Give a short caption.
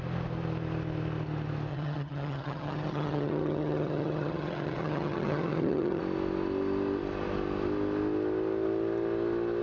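Big-bore Yamaha Exciter 135 single-cylinder four-stroke engine pulling hard under way. Its pitch climbs through each gear and drops back at each shift, several times over.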